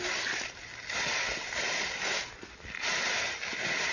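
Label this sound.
leaves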